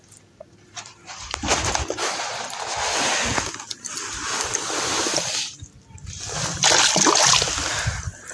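Water sloshing and splashing as a bass is held in the shallows and released, with the loudest splash about six and a half seconds in as the fish kicks away.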